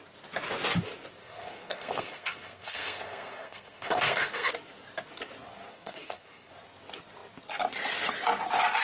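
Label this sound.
punch board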